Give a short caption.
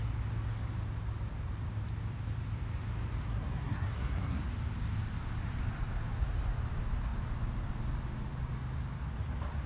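Distant airliner jet engines running steadily on the runway, a low hum under a broad hiss.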